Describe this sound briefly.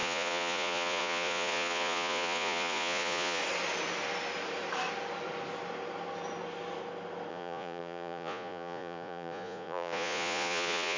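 Stick arc welding on a steel tube: a steady crackling hiss with a high whine.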